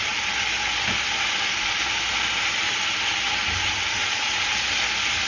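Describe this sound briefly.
Green beans sizzling steadily in a hot frying pan while a silicone spatula stirs them.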